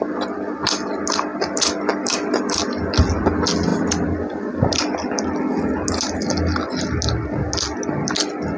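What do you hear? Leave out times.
Someone eating from a ceramic plate: chewing, with frequent short clinks and scrapes of a spoon against the plate. A faint steady hum runs underneath.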